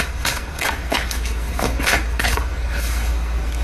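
Tarot cards being shuffled by hand: a run of irregular, light card snaps and clicks, about three a second.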